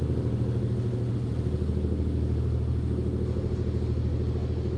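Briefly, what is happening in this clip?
Low, throbbing diesel engine rumble of a passing vessel.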